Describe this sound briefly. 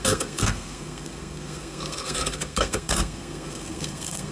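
Hand chisel paring a narrow groove into a hardwood knife-handle blank.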